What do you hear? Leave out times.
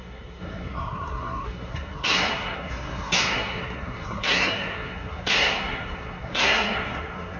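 Construction work.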